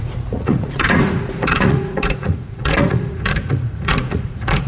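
Hand ratchet with a 14 mm socket clicking in short, irregular runs as it turns the nut on the rear stabilizer link, with pauses between strokes.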